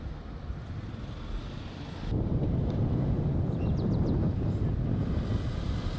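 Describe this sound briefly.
Road traffic: minibuses, a bus and a lorry driving past on a tarmac road, engines running and tyres on the road.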